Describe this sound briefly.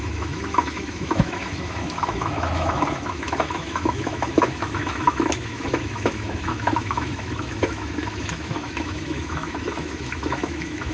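Whole turkey deep-frying in a pot of hot peanut oil on a propane burner: the oil bubbling and sizzling steadily, with small crackles.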